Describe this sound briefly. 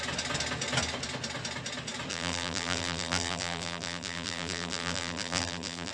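Boat engine idling steadily, a continuous low drone with a fast, even pulse.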